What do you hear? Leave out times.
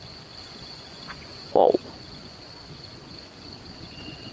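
Steady high-pitched chirring of crickets in the evening countryside.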